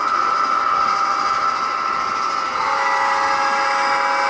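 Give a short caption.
Model diesel locomotive's sound decoder (TCS WOW4 in an S scale SD40-2) sounding its multi-chime horn through the model's speaker.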